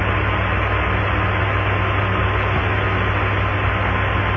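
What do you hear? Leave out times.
Steady radio static hiss with a low hum and a faint constant tone, from an open air-to-ground radio channel between transmissions, cut off above the voice band.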